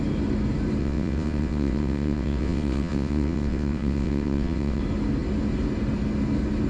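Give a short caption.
Airbus A320 cabin noise in flight: a steady low rumble of engines and airflow with a constant hum.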